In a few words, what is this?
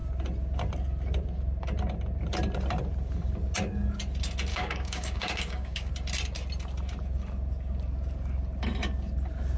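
trailer chain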